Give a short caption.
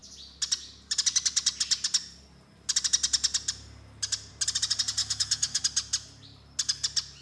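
Eurasian tree sparrow chirping in fast, dense runs of short, sharp notes.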